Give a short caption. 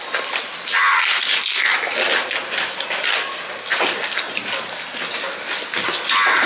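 Two people eating fried rice by hand: wet chewing and lip smacks in irregular short clicks, with fingers mixing rice on the plates.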